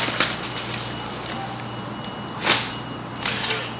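A paper mailing envelope being torn open and handled by hand: scattered rustling, with a louder tearing rip about two and a half seconds in and a shorter one near the end, over a steady low hum.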